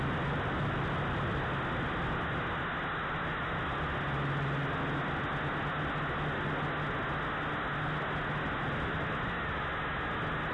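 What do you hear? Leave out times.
JJRC H8C quadcopter's four motors and propellers buzzing steadily in flight, picked up loud and harsh by the quad's own onboard camera microphone, with a low hum that wavers slightly as the throttle changes.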